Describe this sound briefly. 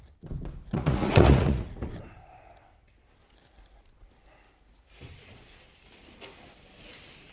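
A plywood lid being lifted off a wooden shipping crate and set aside: wood scraping and knocking against the crate.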